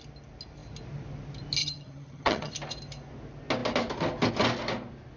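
Steel parts of a disassembled 1911 .45 pistol clinking and knocking against each other and the plastic tub as they are handled and set down. A few sharp clicks come first, then a busier run of knocks about four seconds in.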